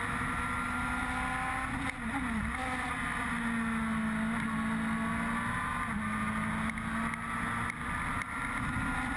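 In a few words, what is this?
motorcycle engine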